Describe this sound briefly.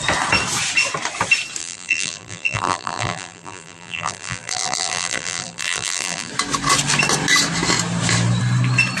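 Scissors snipping through a banana leaf around an aluminium pot lid, with many short sharp clicks and clinks of metal.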